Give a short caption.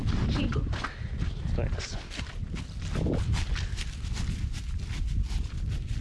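Footsteps crunching through dry grass and field stubble, over a heavy low rumble of wind on the microphone.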